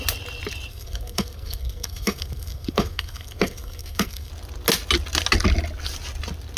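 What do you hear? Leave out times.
Small hatchet made from a D2 tool-steel axe card lashed onto a stick handle, chopping the limbs off a small sapling.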